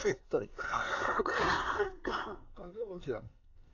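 A man coughing and clearing his throat: a harsh, rasping stretch lasting about a second, starting roughly a second in, with a few spoken words around it.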